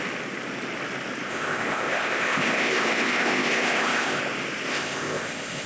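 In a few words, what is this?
ocean waves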